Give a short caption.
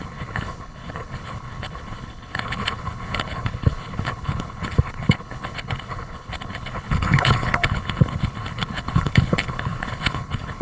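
Mountain bike riding fast down a dirt singletrack: tyres on dirt with a steady run of rattles and clicks from the bike over bumps.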